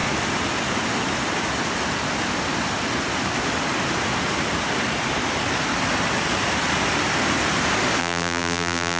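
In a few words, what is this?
creek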